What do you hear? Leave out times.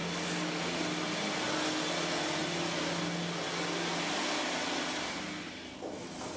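KONE Transys machine-room-less traction elevator car travelling: a steady motor hum under rushing ride and air noise.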